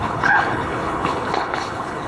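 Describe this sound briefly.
Tennis rally.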